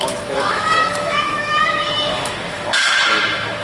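Distant voices echoing in a large hall, then a short, sharp, loud noise about three seconds in.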